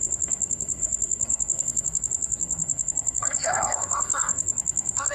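A cricket chirping in a fast, even, high-pitched pulse, about eight or nine chirps a second. A voice speaks briefly about three and a half seconds in.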